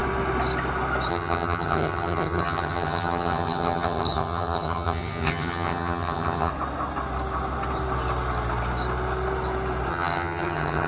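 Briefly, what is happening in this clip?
Komatsu D31P crawler bulldozer's diesel engine working steadily, with a steady whine and light high ticking over it.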